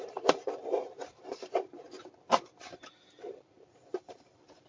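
Hands handling a cardboard packaging tray: fingers rubbing and scraping on the cardboard while unwinding its string ties, with a few sharp clicks and taps at irregular moments.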